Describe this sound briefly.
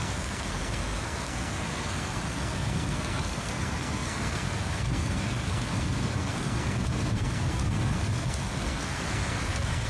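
Steady rain falling, with rolling thunder rumbling low underneath.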